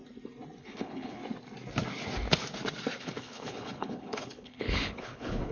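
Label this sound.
chewing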